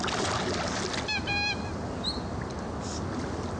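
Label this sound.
water bird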